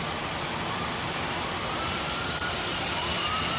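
An emergency-vehicle siren wailing faintly, its pitch rising and levelling off again about every two seconds, over a steady wash of wet-street traffic noise.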